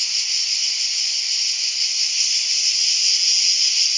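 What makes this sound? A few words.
insects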